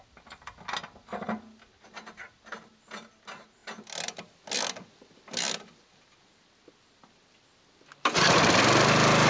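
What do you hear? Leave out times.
Scattered light clicks and knocks from hand work on a lawnmower.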